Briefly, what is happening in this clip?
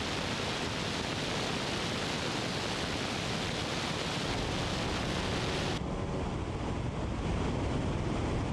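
Wind rushing over the microphone of a camera mounted on the outside of a car at high speed: a loud, steady noise that buries the engine.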